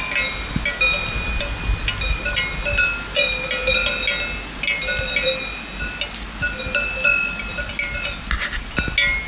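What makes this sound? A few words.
cowbell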